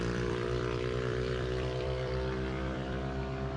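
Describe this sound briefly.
A car driving past, its engine rising in pitch as it accelerates.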